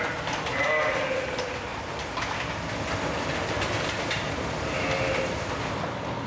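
Sheep bleating three times over a steady mechanical noise from a TKS automatic feeding robot running on its overhead rail.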